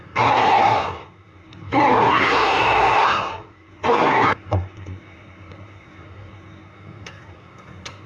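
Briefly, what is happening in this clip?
Small electric kitchen grinder run in three short pulses.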